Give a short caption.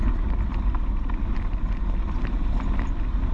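Polaris RZR XP 1000's twin-cylinder engine running as the side-by-side drives a rough dirt trail, heard from on board.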